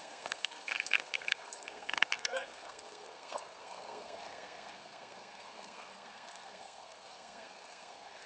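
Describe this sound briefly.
German Shepherd whining softly at intervals while working close at heel.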